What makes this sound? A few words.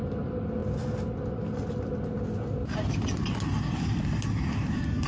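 campfire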